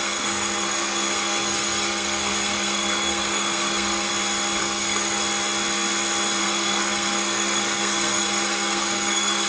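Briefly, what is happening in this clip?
Pressure washer running steadily, its motor and pump giving a constant whine while the jet of water hisses onto concrete.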